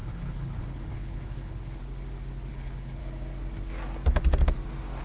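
Steady low electrical hum, with a quick run of several sharp clicks a little over four seconds in.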